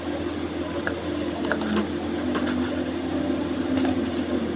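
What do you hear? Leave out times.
Low steady background hum with a few faint, light taps and clicks as slices of mango are laid into a plastic jelly mould.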